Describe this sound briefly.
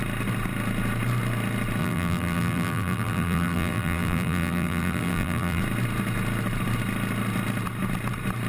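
KTM trail motorcycle engine running continuously under way, its pitch shifting a little with the throttle.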